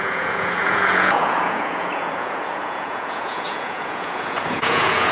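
Road traffic noise, with a vehicle passing and swelling about half a second in.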